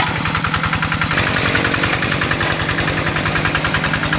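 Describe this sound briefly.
Kubota single-cylinder diesel engine of a walking hand tractor running steadily with a fast, even chug as it pulls a plough through a wet rice paddy.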